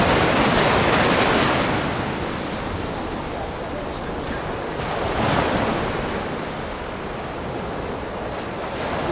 橋仔漁村, Beigan Township - the waves
Sound wave, Small fishing port
Zoom H6 +Rode NT4